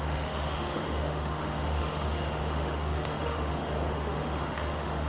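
Steady low hum of a hall's sound system or ventilation under an indistinct murmur of many voices, with a couple of faint clicks.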